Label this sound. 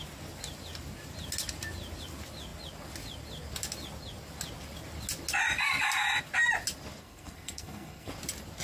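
rooster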